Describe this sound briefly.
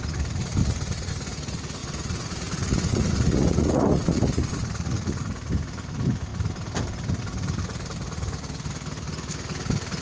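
Toyota four-cylinder diesel engine idling with an even, rhythmic shake heard at the exhaust, which the owner has from the moment it starts; the mechanic suspects a weak cylinder.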